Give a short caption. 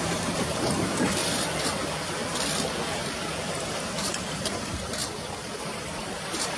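Steady rushing noise of river water and a boat.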